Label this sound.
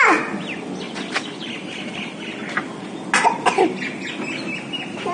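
child voice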